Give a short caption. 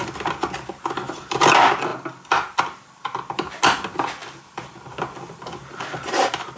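Screwdriver working on the plastic internals of an electric shower: irregular clicks, taps and scrapes as screws are loosened to free the flow control valve.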